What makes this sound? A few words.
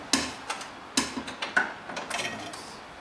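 ratchet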